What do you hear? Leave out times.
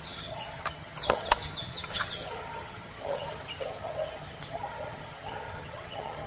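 Birds calling in a mangrove: repeated short bouts of low, cackling chatter.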